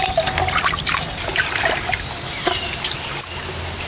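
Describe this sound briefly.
Water splashing and trickling as live rice field crabs are rinsed by hand in a tub of water, with irregular small knocks and clicks as the crabs are handled and dropped into a steel bucket.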